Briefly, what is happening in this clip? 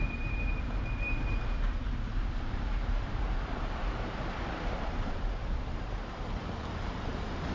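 City street traffic heard from a moving bicycle, over a constant low wind rumble on the microphone.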